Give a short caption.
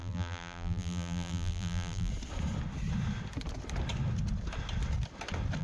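Full-suspension mountain bike riding down a dirt trail: a heavy, uneven rumble of tyres and wind on the microphone, with the clatter of chain and frame over roots and rough ground.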